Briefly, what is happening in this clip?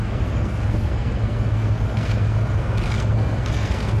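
Loud, steady low mechanical rumble with a constant hum, like idling vehicle engines.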